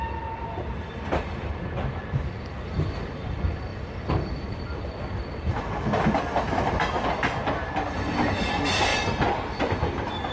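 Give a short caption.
Passenger train running at speed, heard from aboard: a steady rumble with the wheels clicking and knocking over rail joints.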